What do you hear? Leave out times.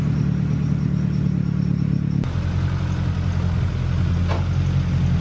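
A car engine.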